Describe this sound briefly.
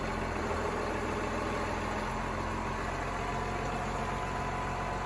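Case IH MX120 tractor's diesel engine running steadily at low revs as the tractor drives slowly along a lowboy trailer deck and down its ramp.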